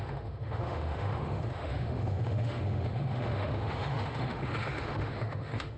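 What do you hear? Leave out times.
Skateboard wheels rolling over smooth plaza stone, a steady low rumble, with sharp clacks of tail pops, board slaps and landings scattered throughout.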